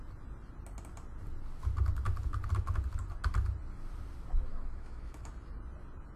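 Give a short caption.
Typing on a computer keyboard: scattered keystrokes.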